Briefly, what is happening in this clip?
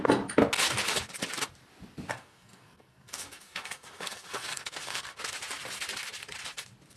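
Hand food-preparation sounds, a run of rustles and squelchy handling noises: grated zucchini squeezed out by hand, thin yufka pastry sheets crinkling as they are spread out and brushed with olive oil, and grated zucchini scattered over the pastry.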